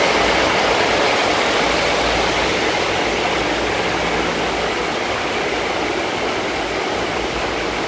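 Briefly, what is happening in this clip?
Steady rushing noise of a ride in an open cabin of a Doppelmayr cabriolet lift.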